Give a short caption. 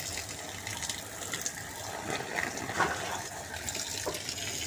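Dirty backwash water pouring steadily from a sand filter's discharge hose and splashing onto the ground, as a long-unwashed filter is flushed out.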